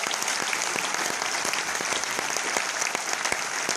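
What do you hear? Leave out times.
A cinema audience applauding: dense, steady clapping from many hands throughout.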